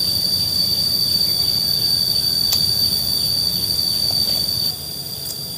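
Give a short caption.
Insects droning in the forest.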